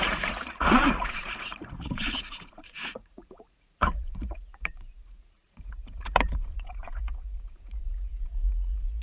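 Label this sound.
RC boat motor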